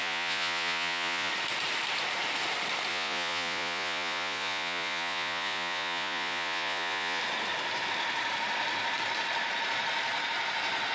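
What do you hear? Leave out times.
HO-scale model trains running on the adjacent track: a passing train's wheels click rapidly over the rail joints over a rushing hiss.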